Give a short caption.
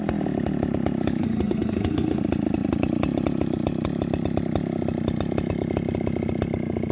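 Husqvarna 281 XP two-stroke chainsaw ripping lengthwise through a squared log at full throttle.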